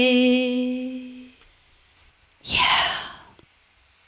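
The tail of a woman's sung note, held with vibrato, fades out over the first second and a half; about three seconds in comes one short, breathy sigh.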